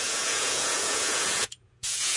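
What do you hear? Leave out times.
Airbrush spraying paint in bursts, each a hiss of air that starts and stops abruptly as the trigger is worked.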